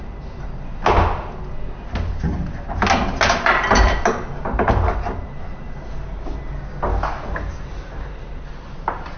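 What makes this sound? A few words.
power drill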